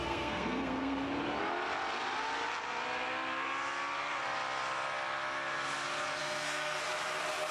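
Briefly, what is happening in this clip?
Drag radial race cars launching and running down the drag strip at full throttle.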